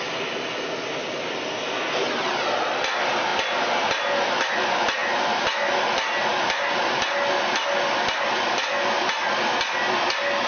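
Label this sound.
hammer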